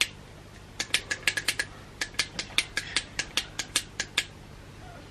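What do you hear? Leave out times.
Repeated clicking of a YSL Touch Éclat concealer pen's push button, in quick runs of several clicks with short pauses between, pumping concealer up to the brush tip.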